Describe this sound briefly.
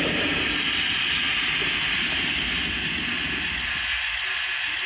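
H0-scale model train, a red regional multiple unit, running into the station with a steady hiss and rumble from its motor and wheels on the track.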